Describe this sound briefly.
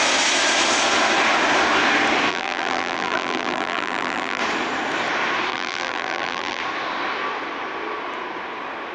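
Four-engined Airbus A380-841 passing low overhead on approach.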